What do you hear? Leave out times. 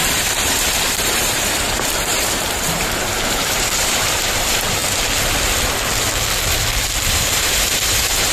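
Liver and red peppers frying in a wide black steel pan (sadj) over a wood fire: a steady sizzling hiss with a few single sharp pops.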